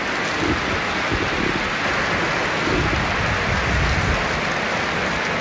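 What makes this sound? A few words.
crowd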